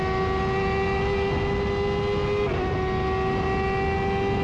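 Onboard sound of an F1000 open-wheel race car's 1000 cc motorcycle-derived engine accelerating at high revs. Its pitch climbs slowly, then drops once a little over halfway through at an upshift, over wind and road rush.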